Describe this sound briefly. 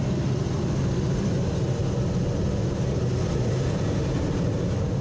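2003 Ford F-150's 4.6-litre V8 running steadily at idle. It is restarted after a crank-no-start, and the owner suspects an intermittent fuel pump problem.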